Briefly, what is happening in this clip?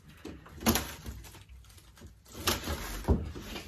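Handling noise from a handheld phone camera being carried while walking: a handful of scattered soft knocks and rustles.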